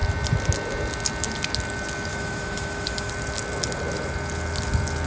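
Battery-operated liquid transfer pump running with a faint steady hum as it draws water out of a jet ski's footwell.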